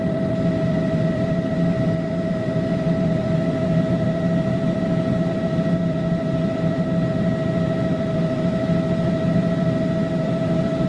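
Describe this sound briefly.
Helicopter in flight, heard from inside the cabin: a steady, loud engine and rotor drone with a constant high whine at a few set pitches.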